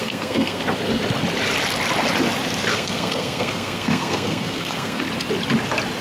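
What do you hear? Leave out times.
Wind and water noise aboard a small fishing boat at sea, with scattered light knocks and clicks.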